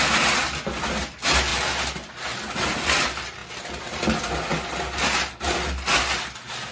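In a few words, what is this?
packing paper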